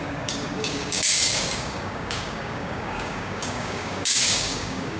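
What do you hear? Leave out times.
Metal climbing hardware clinking: carabiners and a rope grab being handled and clipped on a rope access harness, in scattered short clinks and jingles.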